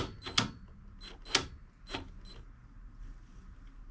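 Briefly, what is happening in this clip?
Cordless drill run in about ten short bursts against a seat-mounting bolt.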